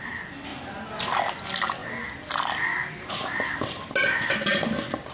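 A hand mixing a damp, crumbly mixture of roasted semolina, coconut powder and sugar in a steel bowl: irregular scraping and rustling with sharp knocks against the bowl, the loudest about three and a half seconds in.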